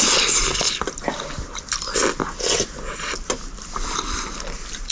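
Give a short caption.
People eating noodles close to the microphone: chewing and biting, broken by scattered small clicks.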